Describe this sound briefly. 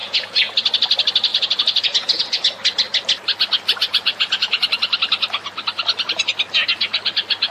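Eurasian tree sparrow chirping in a fast, continuous chatter, a bird-lure recording.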